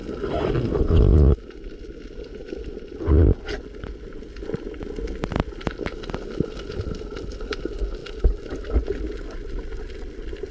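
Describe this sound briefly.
Underwater ambience recorded on a coral reef: a steady low rush of water with constant faint crackling clicks.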